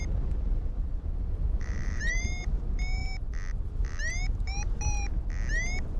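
Paragliding variometer beeping over steady wind rush on the microphone. Its short tones each rise in pitch and then hold. After a pause near the start they resume about one and a half seconds in and come in quicker runs, signalling weak climb in a thermal.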